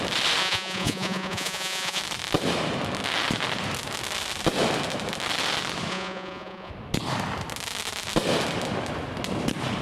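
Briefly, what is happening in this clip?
Sunwing Pyro Safari Elephant 500-gram fireworks cake firing its shots one after another: a continuous hiss and crackle of rising tails and bursting stars.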